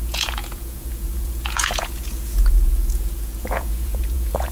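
Close-up mouth sounds of a man drinking from a cup and chewing: a few short, scattered wet smacks and clicks, with a low bump about halfway through.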